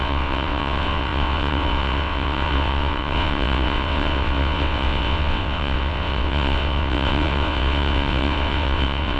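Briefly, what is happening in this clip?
Motorcycle engine running low and steady.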